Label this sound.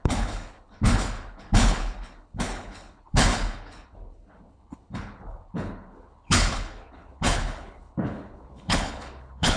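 stable door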